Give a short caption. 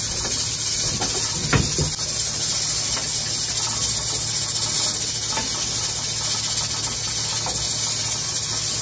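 Steady high hiss of steam venting from a stovetop pressure canner, driving the air out before the weighted regulator goes on, over a low steady hum.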